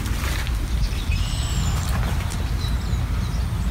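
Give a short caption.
A few high, sliding chirps of small birds over a low steady rumble.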